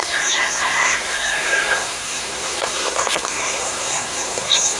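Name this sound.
rooster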